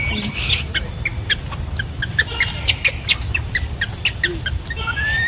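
Young macaque squealing in distress: a loud, high scream in the first second, then a run of short, high squeaks several times a second, and a rising squeal near the end.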